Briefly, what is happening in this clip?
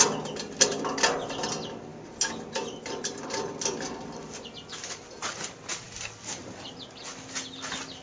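A kerosene cookstove's pre-soaked wick being lit and catching.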